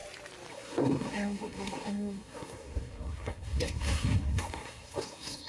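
Voices talking quietly, with a sharp click about half a second in and low rumbling handling noise in the second half.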